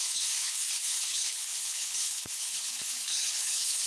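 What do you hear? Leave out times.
Shredded palm heart sizzling in hot oil in a wok while it is stirred and tossed with a spatula, the spatula clicking and scraping against the pan.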